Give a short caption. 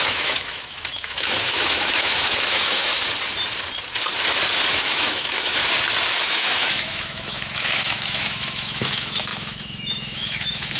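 Dry leaves and twigs rustling and crackling in repeated irregular bursts as they are handled and pulled out by hand.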